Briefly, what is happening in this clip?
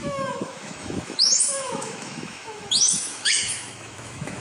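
Young macaque monkeys calling.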